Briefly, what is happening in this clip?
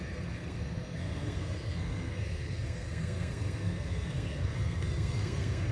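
Freight train of tank cars and autorack cars rolling past, a steady low rumble of steel wheels on the rails.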